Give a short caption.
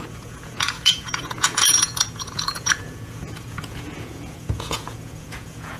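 Small metal clicks and clinks as a Stihl 025 chainsaw's clutch assembly, its shoes and springs, is fitted onto the crankshaft and turned by hand.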